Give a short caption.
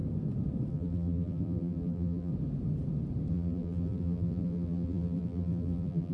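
Airbus A319 jet airliner in climb heard from inside the cabin: a loud, steady, deep drone of engines and airflow, with a faint steady whine above it.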